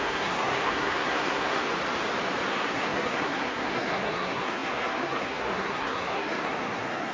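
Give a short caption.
River water rushing over rocks in shallow rapids, a steady hiss.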